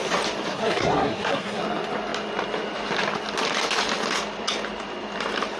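Thin plastic bag of thymol crystals crinkling and rustling as it is handled, a run of sharp crackles and clicks that is busiest a little past halfway.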